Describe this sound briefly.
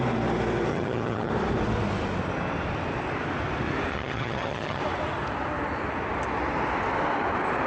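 Road traffic on a busy road.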